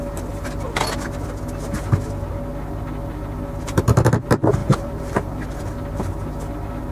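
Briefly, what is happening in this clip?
Scattered taps, knocks and clicks of tools and a leather sheath piece being handled on a tabletop.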